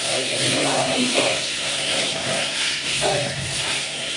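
Continuous rasping, hissing noise like sanding, with a few faint wavering pitched sounds mixed in, the first lasting about a second and a half and another a little past three seconds in.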